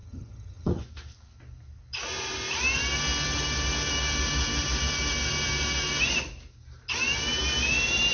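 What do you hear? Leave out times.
Cordless drill boring a hole through the thin sheet-metal body of a 60-series Land Cruiser.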